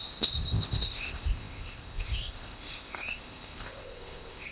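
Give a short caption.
Lakeside ambience with scattered short bird chirps and clicks.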